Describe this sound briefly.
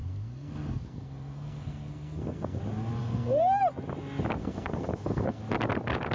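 BMW Z4 roadster's engine revving up as the car pulls away hard in sport mode.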